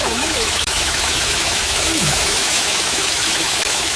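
A small waterfall splashing down a rock face into a stream pool: a steady rushing hiss of falling water.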